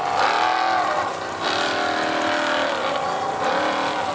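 Formula Offroad buggy's engine revving hard under load as it climbs a steep sand slope, its pitch rising and falling several times.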